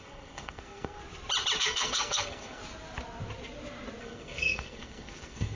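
A parrot gives a fast, harsh run of squawks lasting about a second, about a second in, followed a few seconds later by a single short call.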